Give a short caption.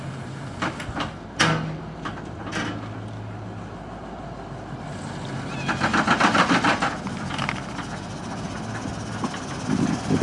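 Brill model 75 railmotor idling.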